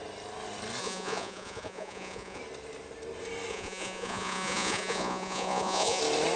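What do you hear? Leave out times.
Motorcycle-engined dune buggy running rough and misfiring, with scattered pops. It is only running on three cylinders, which the owners put down to an oily spark plug.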